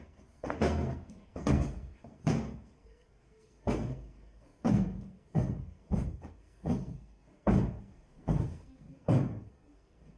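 Upholstered sofa seats being beaten with a cloth to knock the dust out: a dozen dull thumps, roughly one a second, that stop near the end.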